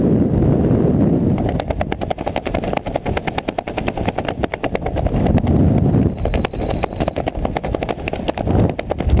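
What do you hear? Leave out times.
Wind buffeting the microphone under an open parachute, with the uncollapsed slider fabric flapping rapidly in the airflow.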